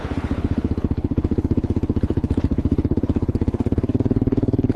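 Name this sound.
motorcycle engine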